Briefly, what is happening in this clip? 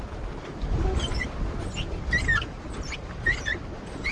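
Wind buffeting the microphone over open water, a steady low rumble.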